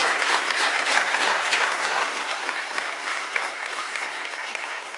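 Congregation applauding, loudest in the first couple of seconds and then slowly dying away.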